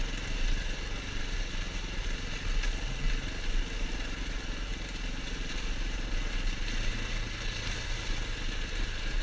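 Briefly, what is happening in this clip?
Off-road motorcycle engine running at low revs as the bike picks its way along a rough lane, the throttle opening and easing off.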